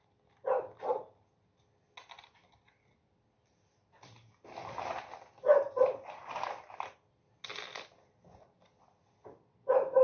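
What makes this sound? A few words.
dog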